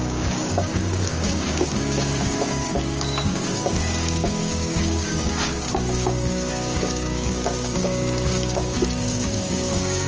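Beaten eggs sizzling in hot oil in a non-stick frying pan as a spatula stirs and scrapes them, with scattered light taps of the spatula against the pan.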